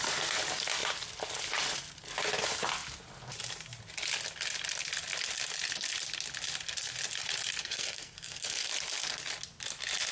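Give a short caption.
Clear plastic packaging crinkling and rustling as hands unwrap it, with some tearing.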